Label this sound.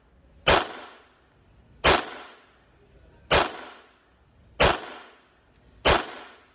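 pistol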